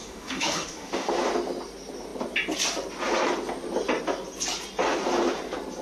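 Chunks of chopped raw tapioca (cassava) being pushed off a wooden board into a pot of water, dropping in with a series of irregular splashes and plops.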